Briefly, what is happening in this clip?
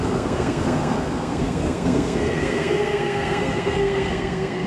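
Odakyu 3000 series electric train pulling out of the station and accelerating past.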